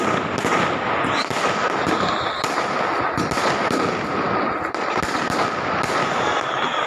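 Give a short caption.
Diwali fireworks and firecrackers going off in a dense, continuous barrage of rapid bangs and crackles, with a steady thin high tone under them.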